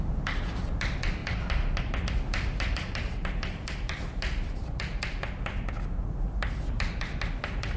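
Chalk writing on a blackboard: many quick sharp taps and short scrapes as each symbol is drawn, with a brief pause about five and a half seconds in. A steady low room hum runs underneath.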